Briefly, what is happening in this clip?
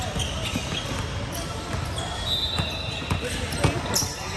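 Basketballs bouncing on a hardwood gym floor during play, over a steady background of voices from players and spectators, echoing in a large hall.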